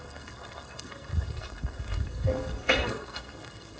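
Chicken broth with papaya and malunggay simmering in an uncovered enamelled cast-iron pot, a steady bubbling hiss, while a wooden spoon stirs through it, making soft knocks against the pot between about one and three seconds in.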